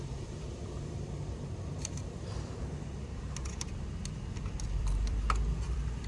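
Small clicks and taps of multimeter test probes being placed on an air conditioner's outdoor circuit board, over a steady low rumble that swells about five seconds in.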